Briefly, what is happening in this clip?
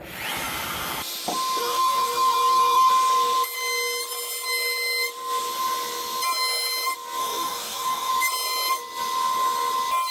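Makita compact trim router with a flush-trim bit spinning up and running with a steady high whine, broken by repeated short rasping cuts as the bit chews off the protruding plywood teeth along the hull's chine.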